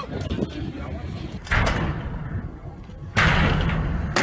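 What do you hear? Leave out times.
Thuds and a sharp click on a concrete skatepark ramp.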